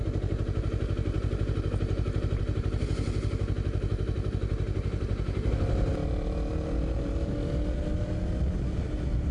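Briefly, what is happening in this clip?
Honda CBR250RR's 249 cc parallel-twin engine with an SC-Project exhaust, accelerating through the gears.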